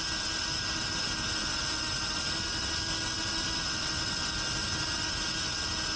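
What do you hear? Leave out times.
BetaFPV Pavo360 drone's brushless motors and propellers running in flight, heard from on board: a steady whine made of several tones, whose pitch dips and rises a little as the throttle changes.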